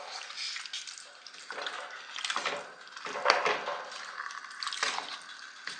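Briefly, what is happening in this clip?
Food being stirred and scraped with a spoon in a sizzling pot, uneven scraping with a few sharp knocks.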